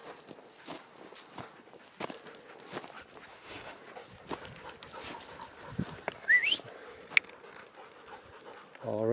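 Irregular crunching footsteps over dry twigs and forest litter as people and a dog move through deadfall. Past the middle there is a short high rising squeak and a sharp snap, and near the end a brief voice.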